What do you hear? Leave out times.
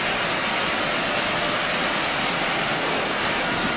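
Industrial sawmill saw cutting lengthwise through a log as spiked feed rollers push it past the blade, a steady noisy running sound.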